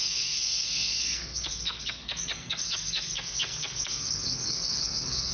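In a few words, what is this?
sunbird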